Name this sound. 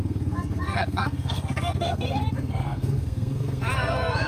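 engine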